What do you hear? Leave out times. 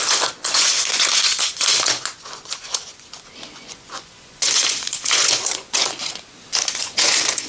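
Strips of small plastic bags of diamond painting drills crinkling as they are handled and shifted, in irregular bursts.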